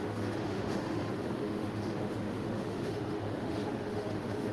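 Steady rushing hiss with a constant low hum underneath, unchanging throughout.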